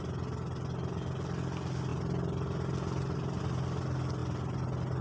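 Outrigger boat's engine running steadily while under way: a constant low drone with an even hiss of water and wind over it.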